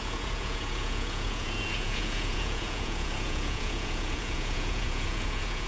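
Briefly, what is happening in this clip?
Bus engine running with a steady low rumble, heard from inside the driver's cab as the bus moves slowly.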